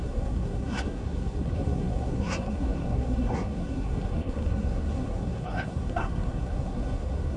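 Distant flock of geese flying overhead, giving about five faint, scattered honks over a low steady rumble.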